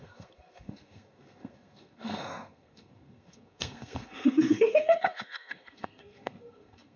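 A short burst of stifled giggling about three and a half seconds in: a quick run of laugh pulses climbing in pitch, the loudest sound here. Before it, faint rustles and a brief hiss.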